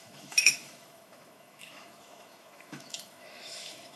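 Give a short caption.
Eating sounds at a table: soft chewing and squishy hand-eating noises from two people.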